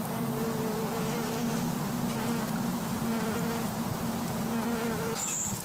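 Bumblebees buzzing in their nest: a faint, steady low hum, with a higher buzz that comes and goes.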